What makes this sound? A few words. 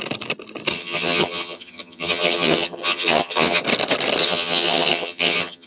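plastic bag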